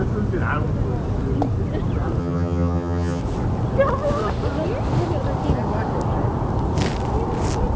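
Outdoor ballfield ambience: scattered distant voices of players and spectators calling out over a steady low rumble, with two brief hiss-like bursts near the end.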